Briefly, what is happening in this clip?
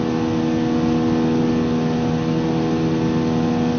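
Inside the cabin of a Super Air Jet Airbus A320-family jet airliner climbing out after takeoff: a steady engine drone with several unchanging hum tones over the rush of air.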